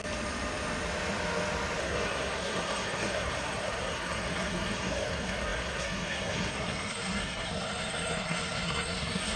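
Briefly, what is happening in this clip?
Container freight train hauled by two METRANS class 386 Siemens Vectron electric locomotives passing close by: a continuous rumble of wheels on rail with drawn-out wheel squeal and, later, rhythmic clickety-clack over the rail joints.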